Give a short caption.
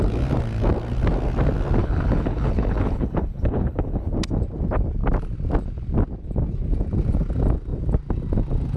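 Honda XR100 dirt bike's single-cylinder four-stroke engine running as the bike rides close by, under heavy low wind rumble.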